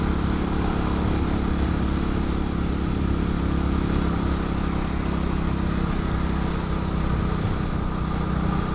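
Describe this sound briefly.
Motorcycle engine running steadily at road speed.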